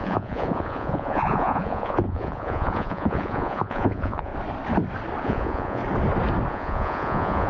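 Surf washing around a kayak, with water splashing and slapping against the hull in short irregular bursts, and wind buffeting the microphone.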